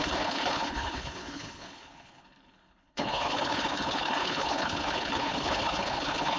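Trabant 601's two-cylinder two-stroke engine being cranked over on its electric starter without catching, a rapid chugging. The sound dies away over a couple of seconds, then cranking starts again abruptly about three seconds in.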